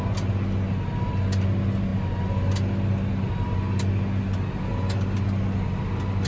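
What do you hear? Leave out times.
Case IH tractor engine running steadily under load in the cab while pulling a Krone square baler through straw.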